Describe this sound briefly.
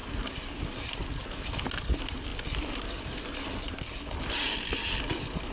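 Trek Fuel EX full-suspension mountain bike riding a dirt singletrack: tyres rolling over the dirt with a steady low rumble, and the bike rattling and clattering in many small knocks over bumps. A higher hiss comes and goes several times.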